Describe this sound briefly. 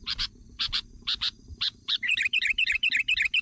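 Small birds chirping repeatedly: many sharp, short chirps and several rapid trills, spread through the whole stretch.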